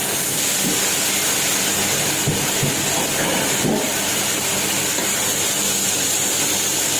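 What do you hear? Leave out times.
Artichokes and ham sizzling steadily in a frying pan, with a wooden spatula stirring and now and then knocking against the pan.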